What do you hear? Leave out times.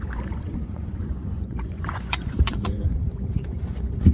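A hooked bass splashing at the surface beside an aluminum boat and being scooped into a landing net.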